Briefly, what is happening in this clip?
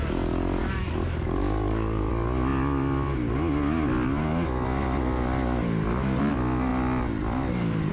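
2023 Kawasaki KX250's four-stroke single-cylinder engine under hard riding, revving up and shutting off again and again.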